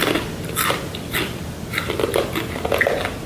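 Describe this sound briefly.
Two people biting into and chewing crunchy pieces of a sweet and salty snack mix, chocolate-covered potato chips and caramel popcorn.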